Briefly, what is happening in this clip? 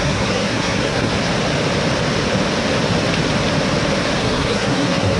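Small mountain stream cascading over rocks.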